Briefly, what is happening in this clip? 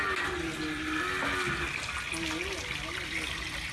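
Water trickling and splashing into a bucket as a cow drinks from it.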